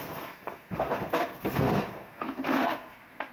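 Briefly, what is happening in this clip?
Rummaging by hand through a box of toys and odds and ends: irregular rustling, scraping and knocking as items are picked up and moved about.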